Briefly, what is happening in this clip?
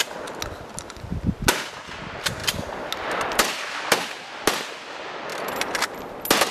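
Gunshots from several rifles and a shotgun fired in a ragged volley, about fifteen shots at irregular intervals.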